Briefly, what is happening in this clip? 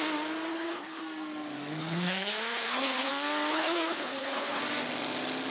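Porsche 911 racing cars' 4.0-litre flat-six engines (991 RSR GTE and GT3 Cup) running loud at full throttle, the pitch climbing and dropping again and again as they shift up through the gears.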